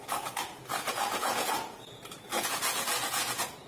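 Raw amla (Indian gooseberry) being grated on a flat metal hand grater: quick rasping strokes, about three or four a second, in two runs with a short pause just under two seconds in.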